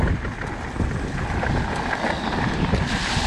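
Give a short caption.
Wind buffeting the microphone of a camera on an e-mountain bike in motion: a continuous rumble that swells and falls.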